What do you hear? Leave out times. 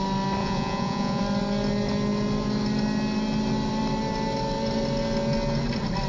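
Race car engine heard from inside the cockpit, pulling hard under full throttle down a straight.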